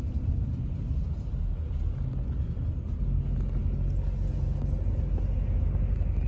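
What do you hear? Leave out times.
Hino RM 280 bus driving along the road, heard from inside the passenger cabin: a steady low rumble of engine and road noise.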